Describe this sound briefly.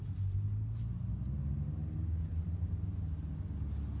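Road traffic.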